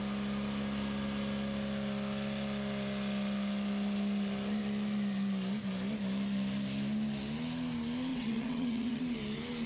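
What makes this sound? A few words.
truck engine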